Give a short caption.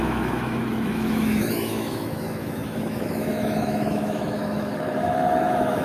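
A truck passing close by on the road.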